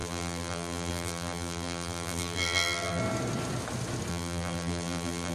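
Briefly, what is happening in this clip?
An orange processing line's roller conveyor and brush rollers running steadily.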